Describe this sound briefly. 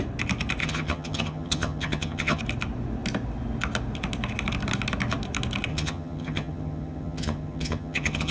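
Typing on a TeamWolf Zhuque TKL mechanical keyboard fitted with Kailh Speed Copper tactile switches. The keycaps are doubleshot ABS on the left half and laser-etched POM on the right. The typing is steady and irregular, under 50 words a minute, with a few brief pauses.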